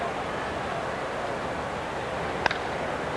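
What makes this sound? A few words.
baseball bat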